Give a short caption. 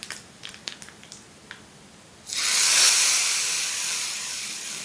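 Hot tempering oil with mustard seeds and dals poured from a small iron tempering ladle into buttermilk curry.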